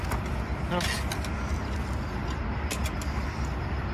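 Red soil being shovelled onto a small mound and spread by hand, heard as a few short scrapes and knocks over a steady low rumble.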